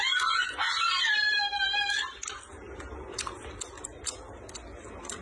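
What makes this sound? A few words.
dog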